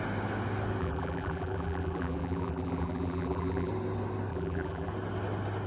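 Heavy diesel engine running steadily with a deep drone, from a heavy-haul truck moving a lowboy trailer loaded with a large excavator.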